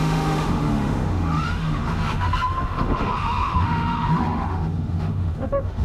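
LS V8 engine of a BMW E36 drift car held at steady high revs, then changing pitch as the tyres break loose into a long, steady tyre squeal through a drift, with a few short chirps near the end.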